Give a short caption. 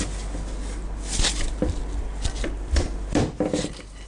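Metal clanks, knocks and scrapes of a pry bar levering a stuck alternator off its mounting bracket in a VW Caddy 1.9 TDI engine bay.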